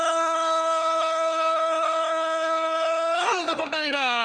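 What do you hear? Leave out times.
Football TV commentator's drawn-out goal cry in Spanish, calling an equalising free-kick goal.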